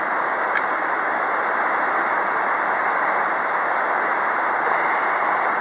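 Steady rushing of river water, with a single sharp click about half a second in.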